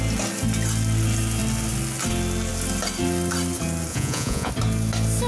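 Julienned carrots and garlic sizzling in oil in a stainless steel wok, stirred with a metal spatula that scrapes and clinks against the pan several times.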